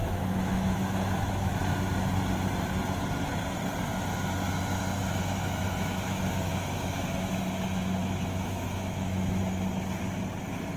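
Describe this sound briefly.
Rice combine harvester running steadily as it cuts the paddy, its diesel engine a continuous low hum.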